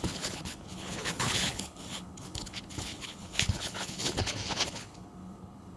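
Handling noise of a phone being picked up, moved and set down: rubbing and bumps against the microphone with several sharp knocks, the strongest about three seconds in. It stops about four and a half seconds in, leaving a faint steady hum.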